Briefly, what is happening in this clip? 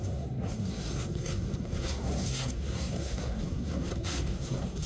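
Close rustling and scratching of a hand rubbing a dog's fur and the fleece blanket under it.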